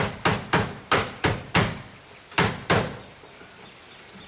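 Hammer driving nails into roof edge metal: a quick run of about eight sharp blows, a short pause, two more, then it stops.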